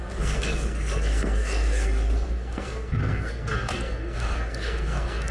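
Heavy knife cutting through a cobia fillet on a wooden chopping block: a few scattered knocks and thuds, the loudest about two and a half seconds in, followed by a sharper knock.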